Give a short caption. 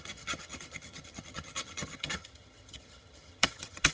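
Fingernail scratching the coating off a scratch-off circle on a paper sheet: quick, uneven rubbing and scraping strokes.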